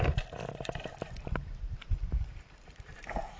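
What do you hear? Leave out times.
Water sloshing and splashing around an underwater camera as it breaks the surface beside a surfacing scuba diver.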